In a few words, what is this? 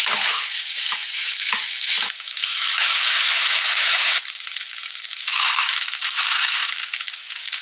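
frying pan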